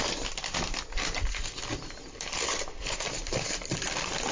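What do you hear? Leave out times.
Padded paper mailing envelope being torn open and handled, its paper crinkling and tearing in irregular crackles.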